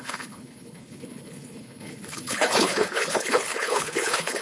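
Water splashing and sloshing as a hand scrubs a muddy plastic toy in a tub of water, starting about two and a half seconds in. Before that, a light knock and quiet handling of plastic toys.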